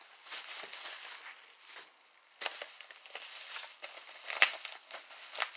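Bubble wrap crinkling and rustling in the hands in uneven bursts, with a sharp click about four and a half seconds in.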